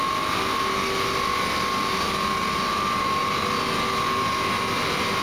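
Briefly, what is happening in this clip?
Industrial boiler-house plant running: a boiler's burner and its fan motor giving a loud, steady mechanical noise with a constant high whine over it.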